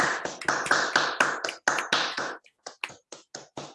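Applause over an online video call: a quick, steady run of hand claps that thins to a few separate claps after about two and a half seconds and stops near the end.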